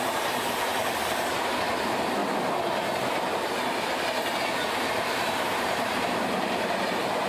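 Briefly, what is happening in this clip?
Express train coaches rushing past at high speed on the mainline.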